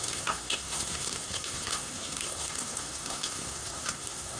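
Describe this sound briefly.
Crisp fried crust of a meat-filled biliash crackling in scattered little crunches as it is torn apart by hand, over a steady sizzle of frying oil in the pan.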